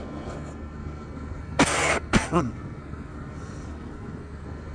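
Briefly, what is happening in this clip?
Yamaha FJR1300's inline-four engine running under way, with steady road and wind noise at the helmet.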